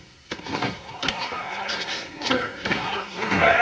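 Male voices singing, ending in long, wavering held notes.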